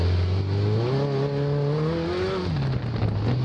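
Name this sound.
car engine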